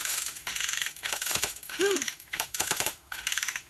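Lever chain hoist being pumped, its ratchet clicking and load chain clinking in quick clusters as it takes up the weight of a giant pumpkin hanging in straps. A short squeak that rises and falls comes about two seconds in.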